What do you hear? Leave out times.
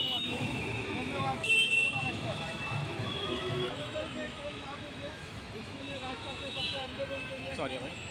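Several people talking at once over steady road traffic noise.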